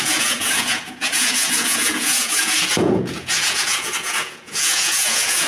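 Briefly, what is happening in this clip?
Edge of a plywood try square being rubbed down by hand with an abrasive, rapid back-and-forth scraping strokes taking off the protruding edge. The strokes come in several runs with short pauses.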